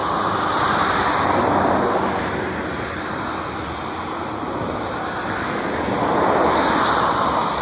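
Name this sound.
road traffic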